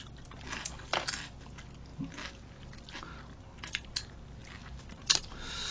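Fried chicken being bitten and chewed, with scattered crisp crunches and a brief hiss near the end.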